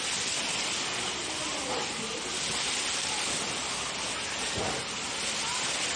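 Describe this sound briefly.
Machine-made waves in a giant wave pool surging and splashing as a steady rush of water, with scattered shouts from people in the water.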